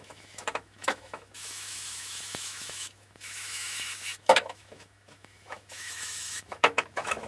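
Aerosol cleaner sprayed onto car wiring-harness connectors in three hissing bursts of about a second each. Sharp clicks and knocks come between the bursts, the loudest about halfway through.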